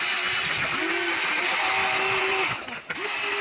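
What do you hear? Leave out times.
Small electric motors of a toy remote-control excavator whining as the arm lifts and swings a bucket of dirt. The whine stops and starts again several times, gliding in pitch as it starts and stops, with quick clicks in two short pauses.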